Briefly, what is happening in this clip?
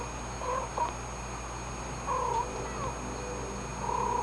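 Two cats trading short murmured meows and chirps, played back through laptop speakers.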